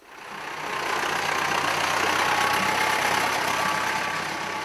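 Farm tractor's engine running as the tractor drives close past, swelling in over the first second and then slowly fading.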